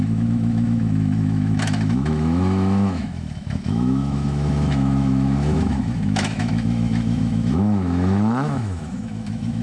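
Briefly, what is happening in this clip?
Skoda Fabia R5 rally car's 1.6-litre turbocharged four-cylinder engine running close by with the car standing.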